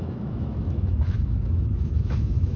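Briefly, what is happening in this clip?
Steady low rumble of a Shinkansen bullet train heard from inside the passenger cabin.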